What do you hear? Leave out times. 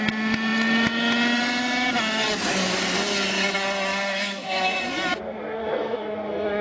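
A KZ125 shifter kart's two-stroke engine at high revs, approaching. Its pitch climbs steadily as it accelerates.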